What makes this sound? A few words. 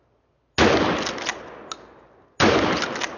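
shotgun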